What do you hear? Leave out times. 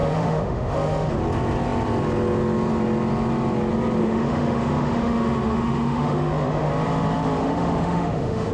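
B-Modified dirt-track race car's V8 engine running hard, heard from inside the cockpit.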